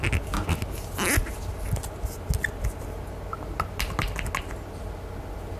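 Small glass nail polish bottle being handled and its plastic cap unscrewed: scattered small clicks and a scrape, then a quick run of sharp clicks about three and a half seconds in as the cap twists off the threads.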